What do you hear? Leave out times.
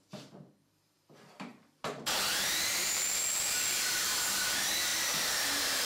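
Electric power saw cutting hard old oak.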